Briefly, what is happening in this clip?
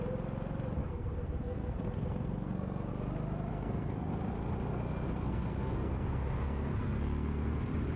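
Go-kart's small petrol engine running under throttle, its pitch climbing again and again as the kart accelerates out of corners and dropping back, over a heavy low rumble of wind and vibration on the onboard microphone.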